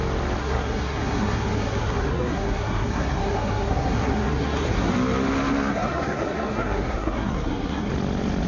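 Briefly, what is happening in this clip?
Weight-shift trike's propeller engine running steadily, with wind rush, as the trike rolls along the runway.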